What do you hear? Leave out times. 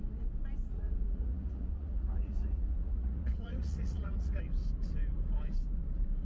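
Steady low rumble of a camper van's road and engine noise heard inside the cab while driving on a gravel road.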